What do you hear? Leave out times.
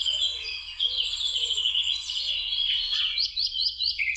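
Songbirds singing in a dense chorus of quick chirps, whistles and trills.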